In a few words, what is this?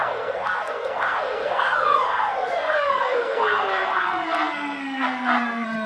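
siren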